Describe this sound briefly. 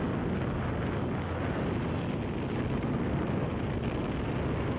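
Motorcycle ridden along a dirt road: engine running with a dense rush of wind and road rumble.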